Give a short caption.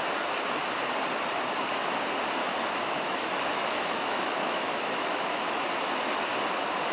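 Steady rush of a wide, fast river running over a shallow, rippled bed.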